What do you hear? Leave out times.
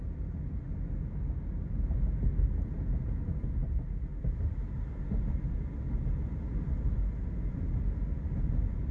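Steady road and engine noise heard inside the cabin of a moving car, mostly a low, even rumble.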